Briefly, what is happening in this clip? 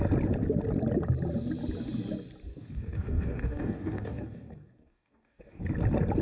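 Scuba breathing through a regulator underwater.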